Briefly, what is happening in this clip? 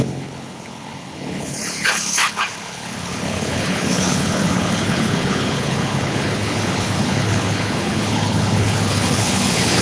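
Road traffic, mostly motorcycles, passing close by, their engines swelling and fading as each goes past.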